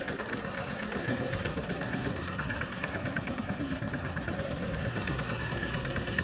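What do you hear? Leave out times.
Fishing boat's engine idling steadily, with an even pulsing beat.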